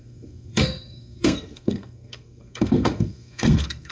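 Irregular sharp metallic clanks and knocks of hand tools, wrench and sockets, being worked and handled in a truck's engine bay, about half a dozen in all, the loudest pair about three seconds in.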